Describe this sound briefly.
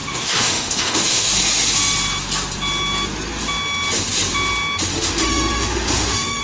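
Caterpillar 938G wheel loader's diesel engine working, its speed rising and falling.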